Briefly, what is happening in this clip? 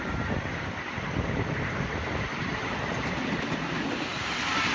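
Miniature railway train running along its track, a steady rumble and rattle, with people's voices mixed in.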